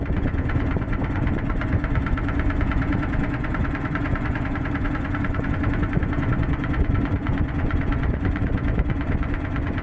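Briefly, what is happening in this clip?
Motorboat engine running steadily at an even speed, with a fast regular beat.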